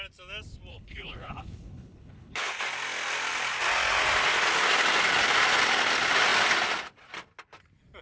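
DeWALT reciprocating saw cutting through a Chevy Equinox's sheet-metal roof: a loud, harsh rasp starts about two seconds in and stops abruptly about a second before the end, as the blade breaks through.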